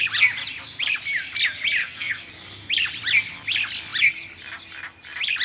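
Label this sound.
birds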